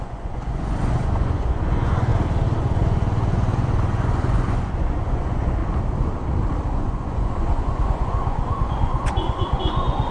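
Honda CB350 motorcycle engine running steadily under way in city traffic. Over the last few seconds a wavering, siren-like tone rises and falls about twice a second.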